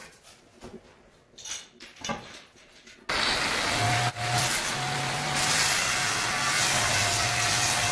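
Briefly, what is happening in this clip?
Large angle grinder cutting a strip of marble.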